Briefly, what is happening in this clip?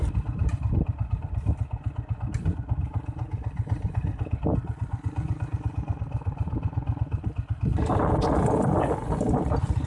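Small motorcycle riding along a rough dirt track: a steady engine drone with frequent rattles and knocks as the bike goes over bumps.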